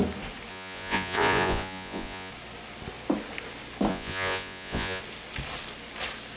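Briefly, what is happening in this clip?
Beaten eggs sizzling as they go into a hot pan of sautéed peppers.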